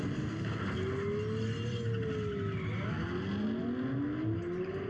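Car-chase sound from an action film's soundtrack: vehicle engines revving, their pitch sliding up and down, over a noisy rush.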